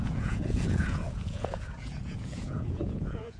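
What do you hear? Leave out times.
German shepherd panting close by.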